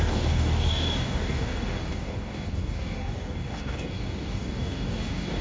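Steady outdoor background noise with a low rumble that fades out about a second in.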